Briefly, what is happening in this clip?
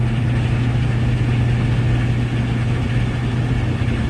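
Steady low room hum of machinery or ventilation.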